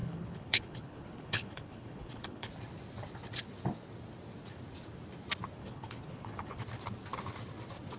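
Small plastic clicks and taps from parts and a screwdriver being handled on a 1/10-scale RC buggy chassis: a few sharp clicks a second or two apart, with faint rustling between.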